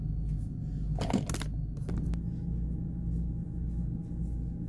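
Steady low machine hum with a faint higher whine, in a small room. A short cluster of sharp clicks and rustling about one and a half seconds in, then a couple of single clicks, from small objects being handled.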